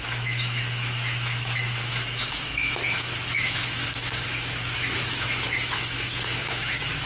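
Sheets of paper handled and turned over: faint rustling with small scattered crinkles and clicks.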